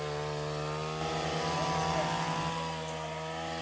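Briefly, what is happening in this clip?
Petrol brush cutter running steadily as it cuts grass, its engine pitch shifting slightly a couple of times.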